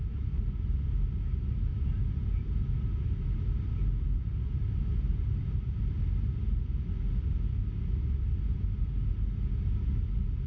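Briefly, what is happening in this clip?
Cessna 150's four-cylinder Continental O-200 engine and propeller droning steadily in flight, mixed with the rush of wind over a microphone outside under the wing. The sound is a deep, even drone with a faint steady whine above it.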